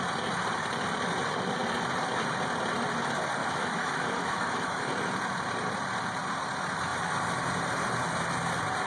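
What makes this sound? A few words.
truck engine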